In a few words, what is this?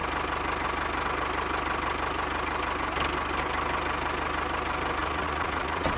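tractor engine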